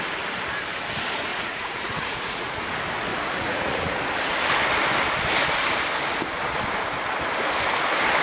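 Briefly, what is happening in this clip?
Small sea waves washing in over a shallow, seaweed-covered shore close by.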